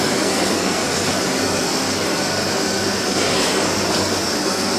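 Double-head cutting saw for uPVC and aluminium profiles running steadily: a constant mechanical whir with a low hum underneath.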